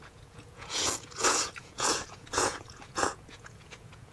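Soba noodles being slurped from a bowl: five short slurps in quick succession, starting about a second in.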